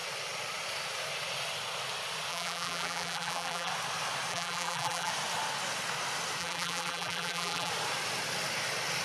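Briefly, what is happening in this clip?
Steady outdoor background hiss that slowly swells.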